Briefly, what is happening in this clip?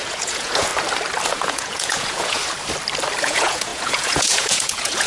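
Footsteps on a sandy bank littered with dry twigs, with scattered sharper snaps and cracks. Under them, a faint steady wash of small waves lapping at the water's edge.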